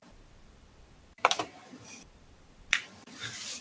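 Two sharp clicks about a second and a half apart, each followed by a short faint rustle, made while the computer is worked to change the lecture slides.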